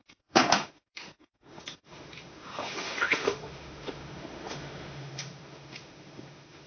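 Close-up biting and chewing of crisp watermelon, with one loud crunching bite about half a second in followed by softer wet, crackly chewing and small clicks.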